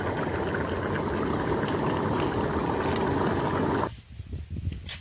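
Gas burner under a large pot of fish curry running with a steady noise, which cuts off abruptly about four seconds in; a few low thumps follow.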